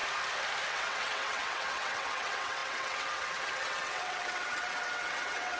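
A large stadium crowd applauding and cheering in a dense, steady wash. About four seconds in, a few faint steady tones come in under it.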